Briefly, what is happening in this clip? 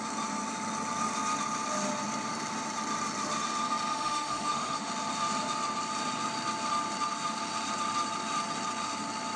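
Bomar Individual 510/330 GA horizontal metal-cutting bandsaw.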